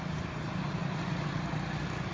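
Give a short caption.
Several Honda-engined quarter midget race cars running together on the track, their small single-cylinder engines making a steady, unbroken drone.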